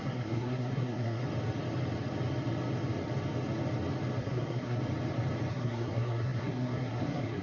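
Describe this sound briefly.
Steady, loud low rumbling noise with an even hiss above it, starting abruptly after a brief dropout.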